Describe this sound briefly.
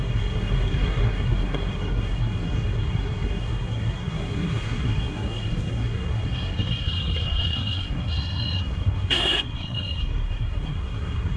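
Steady low rumble of a moving vehicle heard from inside its cabin on a rain-soaked road.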